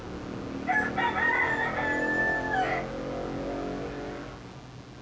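A rooster crowing once, starting about a second in and lasting about two seconds.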